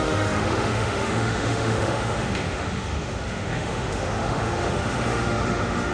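A motor vehicle's engine running close by, its pitch falling around the start as it passes, then a steady hum.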